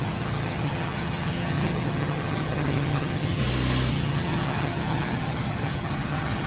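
Cat 308 mini excavator and its pile-driving gear running hard and steadily as a timber piling is driven down, a loud even mechanical hum.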